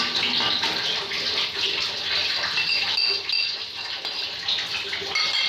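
A spoon scraping and clinking against a ceramic serving dish as marinated chicken is scraped out into a pot of masala, with several short ringing clinks over a steady hiss.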